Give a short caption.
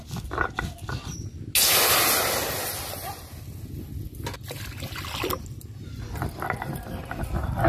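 Stone pestle rolled back and forth on a flat grinding stone (shil-nora), grinding chillies into paste in repeated scraping strokes.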